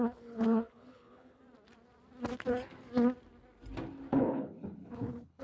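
Honeybees flying close past the microphone, buzzing in several passes that come and go. A few sharp knocks are heard partway through.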